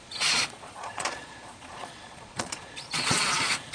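Cordless drill driving screws in two short bursts, a brief one shortly after the start and a longer one near the end.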